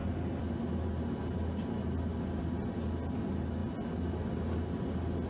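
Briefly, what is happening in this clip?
Steady low drone of cabin noise inside a VC10 K3 tanker aircraft in flight.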